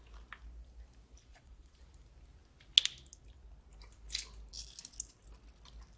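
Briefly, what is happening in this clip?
Close-miked chewing and biting of garlic butter prawns.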